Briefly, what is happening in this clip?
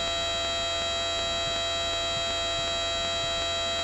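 Steady electrical hum made of several fixed tones at once, unchanging in pitch and level.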